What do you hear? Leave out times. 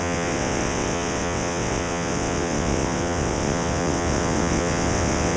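Ocean surf: a steady, unbroken wash of waves, swelling gently a few times.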